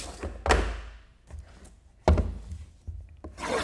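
Hands handling shrink-wrapped trading-card boxes on a table, with rubbing and two dull knocks as boxes are moved and set down, one near the start and one about halfway through.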